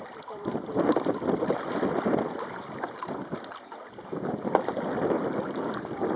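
Water splashing and lapping around a moving canoe, irregular and uneven, with wind buffeting the microphone.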